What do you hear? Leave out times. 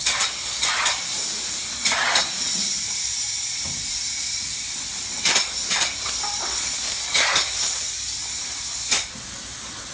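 Spray foam gun hissing steadily as it applies open-cell spray foam insulation.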